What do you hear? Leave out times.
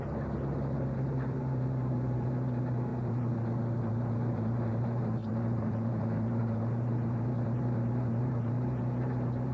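Race truck's engine running at low speed, heard from inside the cab.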